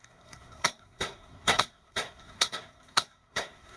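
Airsoft rifle firing semi-automatic single shots, about ten sharp clacks at uneven intervals, some in quick pairs.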